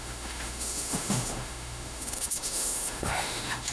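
Hands working wires and connectors inside a wooden speaker cabinet: soft rustling and fiddling, with a few sharp clicks about two and a half seconds in.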